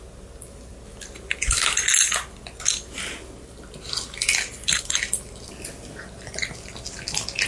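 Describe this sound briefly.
Small dogs chewing and crunching treats in irregular bouts of short crackly bites.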